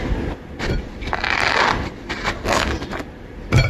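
Pomelo being peeled by hand: its thick spongy rind and pith tearing and crunching in a few short rustling bursts, the loudest about one and a half seconds in. There is a soft knock near the end.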